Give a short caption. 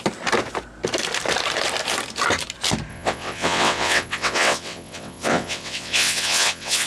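Sealed trading-card boxes being opened by hand: plastic wrapping and foil card packs tearing, crinkling and rustling in irregular spurts, with short crackles and light taps.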